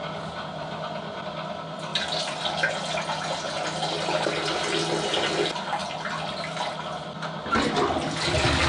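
Toilet flushing: rushing water through the bowl and cistern, spreading and getting louder about two seconds in, with a stronger surge near the end as the flush lever on the cistern is pressed.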